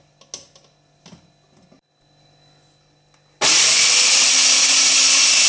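A few light clicks and knocks, then about three and a half seconds in an electric food processor fitted with a grater disc switches on and runs loudly and steadily, its hum rising briefly as the motor spins up to speed.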